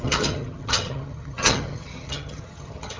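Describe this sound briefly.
A metal gate latch being worked by hand: a run of sharp metallic clacks and rattles.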